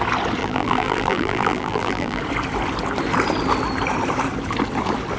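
People wading through knee-deep floodwater: a steady run of splashing and sloshing as legs push through the water step after step.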